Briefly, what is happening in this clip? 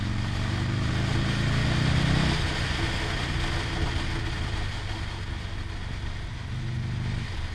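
Motorcycle engine heard from onboard, pulling up in pitch several times as it accelerates and falling back between.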